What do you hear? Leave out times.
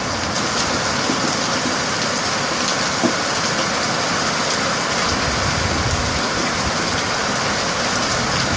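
Heavy rain pouring steadily in a windy downpour, an even rushing hiss.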